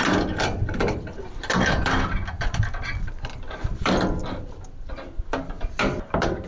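Metal hook-and-eye latch unhooked and a corrugated sheet-metal shed door on a wooden frame pulled open, with about seven sharp knocks and rattles.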